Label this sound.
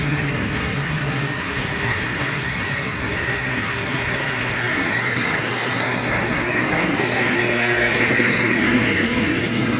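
vehicle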